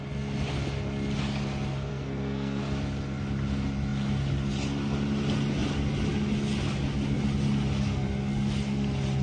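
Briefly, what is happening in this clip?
Vehicle engine running steadily with wind and road noise.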